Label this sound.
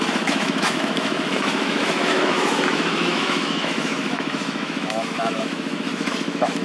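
ambience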